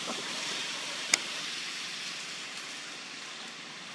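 Steady, even outdoor hiss of background ambience, fading slightly, with one short sharp click a little over a second in.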